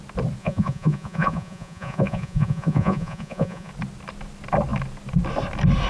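Kayak paddling: water splashing and lapping at the hull in uneven strokes, with the two loudest splashes close together near the end.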